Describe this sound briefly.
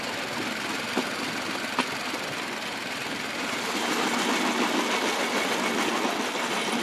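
Small single-cylinder Hongda petrol engine running steadily, belt-driving a bamboo train along the rails, with a fast, rattling beat.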